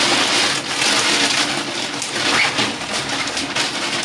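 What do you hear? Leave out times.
A plastic bag crinkling and clothes rustling as they are packed and pressed down into a suitcase.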